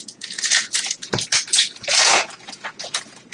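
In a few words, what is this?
card pack wrapper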